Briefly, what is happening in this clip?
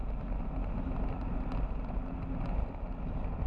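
Motorbike running steadily at road speed, heard from the moving bike: a continuous engine drone mixed with road and wind rumble.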